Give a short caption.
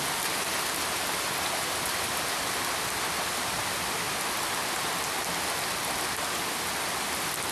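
Steady heavy rain pouring down.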